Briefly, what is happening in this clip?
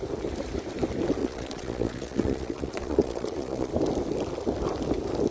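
Dog sled running over snow: a steady crackling hiss and scrape of the runners on the snow.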